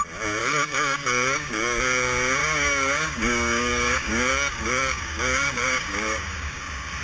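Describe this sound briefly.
Dirt bike engine ridden hard round a motocross track, heard close up from on board: the revs climb and drop again and again as the rider works the throttle and gears, with brief lulls when the throttle is shut. Wind rush on the microphone underneath.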